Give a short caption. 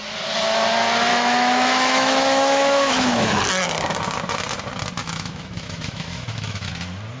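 Hyundai i20 WRC hybrid rally car's turbocharged four-cylinder engine driven hard, revs climbing and dropping sharply through quick gear changes over several passes.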